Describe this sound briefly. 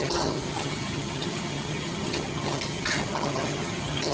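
Steel ladle scraping and clanking against a wok as vegetable noodles are stir-fried and tossed, with the food sizzling over the steady rush of a high-flame gas wok burner.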